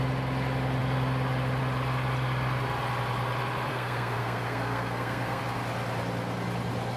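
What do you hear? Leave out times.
Road traffic moving over a level crossing: a semi truck's diesel engine and passing cars.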